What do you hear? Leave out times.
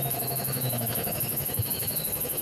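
Insect chorus at dusk: crickets chirping in a fast, even pulse, with other short chirps repeating over it and a few fainter low calls.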